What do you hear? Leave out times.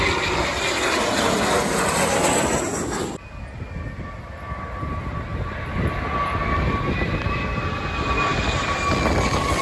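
Military aircraft engines passing close by, loud, with sweeping pitch glides as the aircraft goes past.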